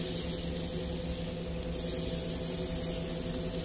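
Appe batter sizzling softly as spoonfuls drop into the hot, oiled cavities of an appe pan, over a steady low hum.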